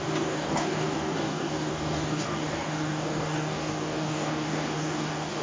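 Steady hum of electric fans running, with a sharp click about half a second in and a fainter one a little later.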